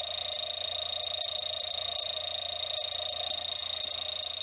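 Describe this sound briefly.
Small, irregular clicks as the knobs on the back of a wooden Totoro alarm clock are turned.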